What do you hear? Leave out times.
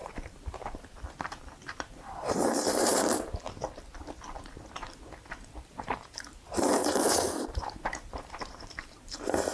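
Close-miked eating: cream pasta noodles slurped in several long pulls, with wet chewing between them.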